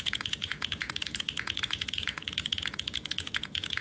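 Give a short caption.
Clacky typing on a Neo65 65% mechanical keyboard with factory-lubed Kailh BCP linear switches on a carbon fiber plate, no foam: fast, steady key strikes.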